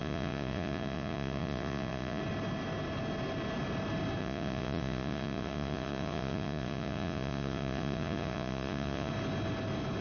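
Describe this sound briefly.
Helicopter engine and rotor running steadily in cruise flight: a constant drone with a steady whine over it.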